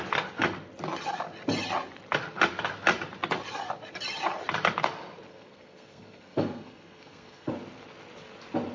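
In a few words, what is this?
ladle stirring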